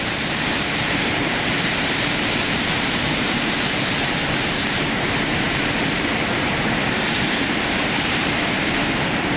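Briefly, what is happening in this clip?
Steady, loud rushing noise of the running machinery on a rice-snack extrusion and drying line, the fans and motors of a continuous electric oven and its conveyors, with faint steady hums underneath.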